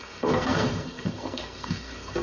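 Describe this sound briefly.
Tap water running into a kitchen sink while dishes are washed by hand.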